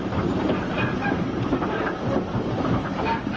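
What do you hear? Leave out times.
Railway passenger coach running along the line, its wheels knocking and clicking irregularly over the rail joints over a steady rumble and rattle, heard from an open carriage window.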